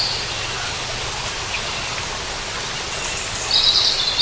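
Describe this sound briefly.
Nature ambience: small songbirds chirping and calling on and off, in short irregular phrases, over a steady low background hush.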